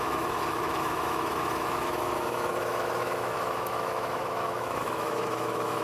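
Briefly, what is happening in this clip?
Milling machine spindle running steadily with an edge finder in it: a constant motor hum whose tones shift a few times.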